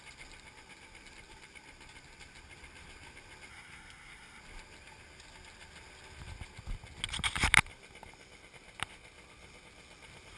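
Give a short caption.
Motorbike running steadily along a rough dirt road, engine and road noise throughout, with scattered knocks and rattles from bumps.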